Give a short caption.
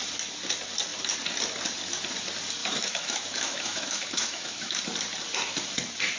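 Squid pieces and garlic sizzling in a hot frying pan.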